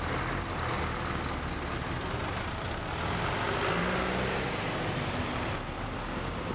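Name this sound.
tractor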